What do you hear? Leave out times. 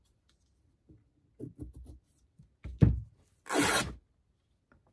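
Craft paper and cardstock being handled and sorted on a work table: a few soft knocks and rustles.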